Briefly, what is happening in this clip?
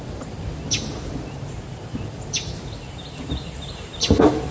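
Hand-operated plastic transfer pump being worked to draw diesel out of a tractor's fuel tank.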